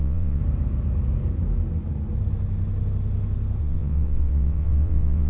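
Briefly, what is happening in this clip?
Diesel engine and drivetrain of an ADL Enviro 400 double-decker bus, heard from inside the passenger saloon.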